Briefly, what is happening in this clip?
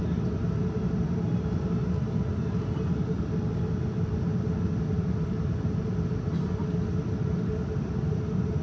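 Steady cabin noise of a Boeing 787-10 airliner in flight, heard from a window seat over the wing: a continuous low rumble with a faint steady hum above it.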